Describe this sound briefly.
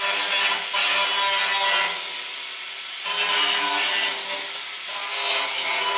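Electric angle grinder smoothing the cut edges of a steel drum barrel.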